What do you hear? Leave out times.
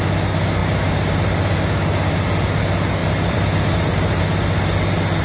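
Scania OmniCity L94 bus running on the road, heard from inside the passenger saloon: a steady low drone from its 9-litre five-cylinder diesel engine mixed with road and body noise. A faint high whine slowly drops in pitch.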